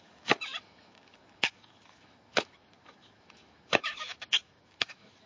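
Old Puma carbon-steel hunting knife chopping into a hard eucalyptus branch: six sharp knocks of the blade biting the wood, about a second apart, with a short scratchy rustle after the fourth.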